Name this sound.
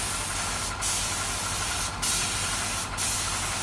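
spray gun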